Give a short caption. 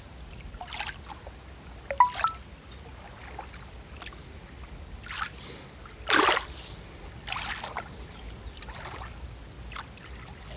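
Small lake waves lapping softly on a sandy shore, a faint wash with scattered gentle splashes.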